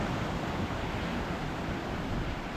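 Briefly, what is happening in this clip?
Ocean surf washing in steadily, with wind rumbling on the microphone.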